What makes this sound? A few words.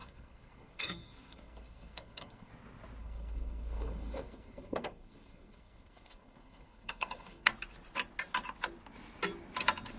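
wrench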